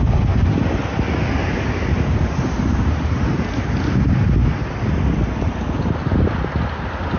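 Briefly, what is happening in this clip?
Outdoor city ambience: wind buffeting the microphone in uneven gusts, with road traffic.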